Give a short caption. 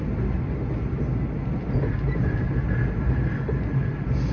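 MBTA Red Line subway car running at speed through a tunnel, heard from inside the car: a loud, steady rumble of wheels on rail.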